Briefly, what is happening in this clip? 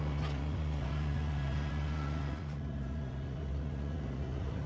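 Kubota BX compact tractor's small diesel engine running steadily under work, with a few short knocks.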